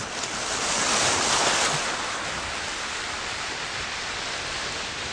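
Small sea waves lapping and washing against shoreline rocks, one wash swelling up about a second in and then fading back to a steady low wash.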